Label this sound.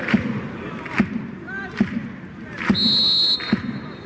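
drum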